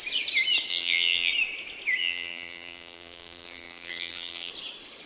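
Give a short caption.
Birds chirping and singing over a steady high insect drone, with a couple of louder insect buzzes.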